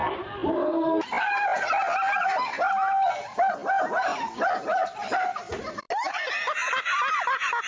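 A dog barking in a rapid run of short, high yaps. About six seconds in, this gives way to people laughing loudly.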